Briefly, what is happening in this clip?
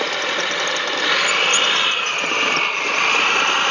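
Radio-controlled Liebherr crawler loader model running, its motors whining with a pitch that rises and falls as it drives on its tracks and works its bucket.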